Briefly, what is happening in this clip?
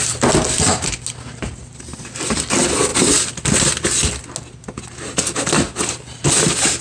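Small cardboard box being cut open with a knife: packing tape slit and torn, the cardboard rustling and crinkling in irregular bursts with a few small taps.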